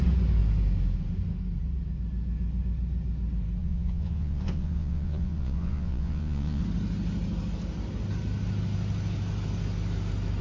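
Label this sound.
truck engine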